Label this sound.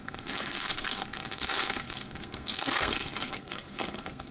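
card pack wrapper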